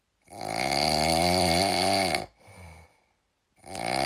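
French bulldog snoring in its sleep: two long, loud snores of about two seconds each, with a short, softer one between them.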